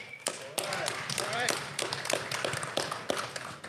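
Applause: sharp hand claps about three a second, with cheering and whoops from a crowd in another room.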